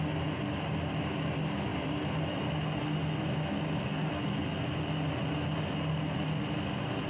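Gas torch burning with a loud, steady rushing noise and a low hum, heating the jaw of a steel wrench.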